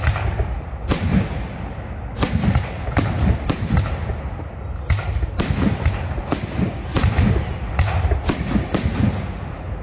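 Fireworks display: aerial shells bursting in quick, irregular succession, about two sharp bangs a second, each with a rumbling echo trailing off between them.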